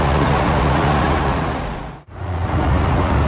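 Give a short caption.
A JR Shikoku diesel railcar's engine idling with a steady low hum at the platform.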